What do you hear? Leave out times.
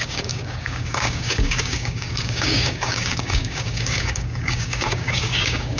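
Small cardboard mailer box being handled and pulled open by hand.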